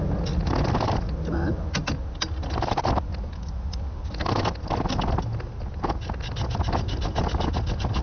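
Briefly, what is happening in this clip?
Metal clinks and scrapes of a ratchet and socket being worked on the nuts of a Hustler vertical antenna's aluminium base.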